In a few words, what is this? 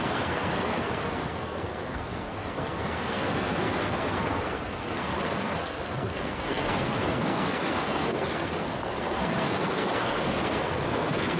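ocean waves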